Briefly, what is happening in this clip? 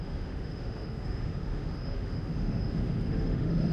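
Urban ambience.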